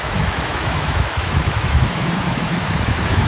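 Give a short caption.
Small waves washing in and out at the water's edge of a sandy beach, a steady surf wash, with gusts of wind rumbling on the microphone.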